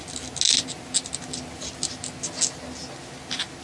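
Thin clear plastic crinkling and scraping under fingertips as a small mask is pressed and adjusted on a toy figure's head. There is one short crinkle about half a second in, then faint scattered ticks and scrapes.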